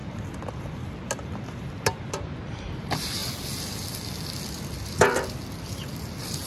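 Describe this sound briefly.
Open dung fire crackling and hissing under cast-iron pans while flatbread dough is pressed into a pan. A few sharp knocks are heard.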